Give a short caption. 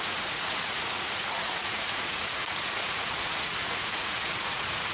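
Soft rain ambience recording.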